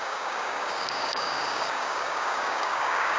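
Steady, quiet outdoor hiss of woodland ambience. A little over half a second in come two light clicks and a faint high whine lasting about a second.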